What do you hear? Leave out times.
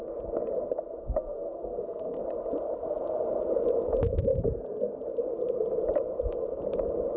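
Underwater ambience recorded by a submerged camera.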